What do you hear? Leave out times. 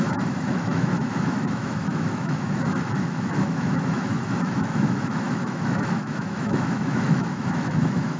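Steady, deep rushing background noise with a few faint clicks.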